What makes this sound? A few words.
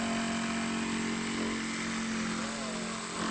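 jigsaw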